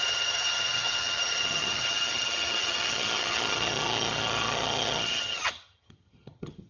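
Cordless drill running steadily with a countersink bit, boring a pilot hole and countersink into a softwood board. The motor whine cuts off sharply about six seconds in, followed by a few light knocks.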